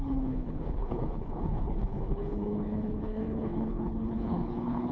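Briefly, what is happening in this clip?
Porsche 911 GT3 RS flat-six engine heard from inside the cabin at track speed.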